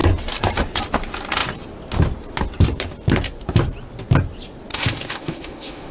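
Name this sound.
knocking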